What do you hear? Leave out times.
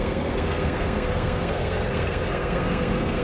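Racing kart's engine heard from the driver's seat at race pace.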